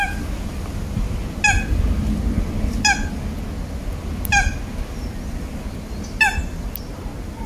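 An animal calling five times: short, clear, slightly falling calls about one and a half seconds apart, over a low steady rumble.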